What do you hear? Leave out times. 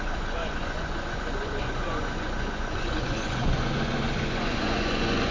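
Pickup truck engines idling steadily.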